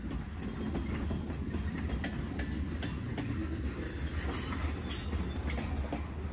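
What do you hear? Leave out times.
Freight cars of a Canadian National train rolling past close by: a steady rumble of steel wheels on rail with clicking over the joints.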